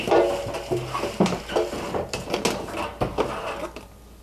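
Hoover tumble dryer's metal drum knocking and scraping against the cabinet as it is lifted out through the front of the machine: a string of light metallic clanks and rattles, some briefly ringing, that die away near the end.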